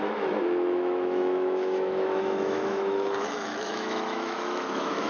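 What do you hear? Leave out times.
Historic sports racing cars, Lola T70 Mk3B Chevrolet V8s among them, accelerating at full throttle one after another out of a hairpin. Their engine notes climb through the gears and overlap. The sound is very loud and continuous.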